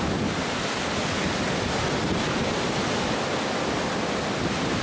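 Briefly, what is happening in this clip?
Ocean surf.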